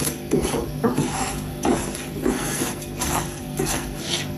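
A silicone spatula stirring a dry, crumbly mix of roasted semolina and sugar in a nonstick frying pan: a series of soft, irregular scraping strokes, about one or two a second.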